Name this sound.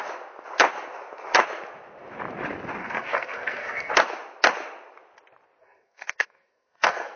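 pistol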